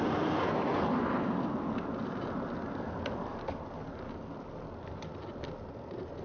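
A motor vehicle passing close by, its tyre and engine rush swelling to a peak about a second in and then slowly fading, with a few faint clicks later on.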